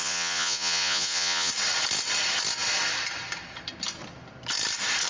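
Ratchet wrench clicking in quick runs as it works the 14 mm bolts on a car's exhaust system during removal, with a short pause about three and a half seconds in.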